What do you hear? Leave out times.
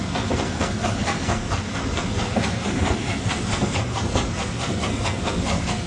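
Three-cylinder Peppercorn A1 steam locomotive 60163 Tornado working hard at the head of its train, its exhaust beat heard from a coach window, mixed with the steady rumble and clickety-clack of the carriage wheels on the rails.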